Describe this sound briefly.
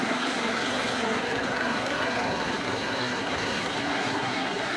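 Snowmobile engine running steadily at an even pitch, heard from the rider's seat while cruising along a packed trail.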